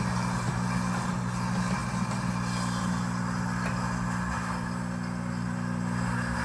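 A Deluxe Cooking Blender's motor running steadily, blending kale pesto in its jar.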